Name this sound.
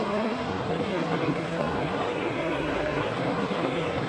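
jet engine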